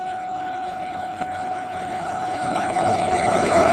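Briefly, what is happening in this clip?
WAP-7 electric locomotive and its express train approaching at speed, growing steadily louder as it nears, with a steady high tone held throughout.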